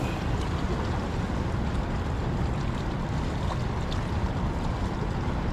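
Steady low rushing wind noise buffeting an outdoor camera microphone, with a few faint clicks of handling.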